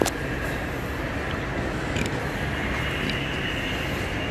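Steady low rumbling background noise of the model railway exhibition hall, with a few faint clicks.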